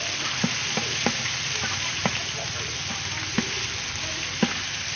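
Curry paste sizzling in oil in a large metal pot while a metal ladle stirs it, the ladle knocking against the pot about six times, the sharpest knock near the end.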